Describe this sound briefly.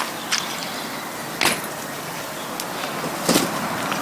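Flock of pigeons cooing, with repeated bursts of wings flapping and clattering.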